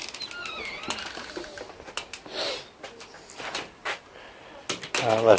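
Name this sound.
door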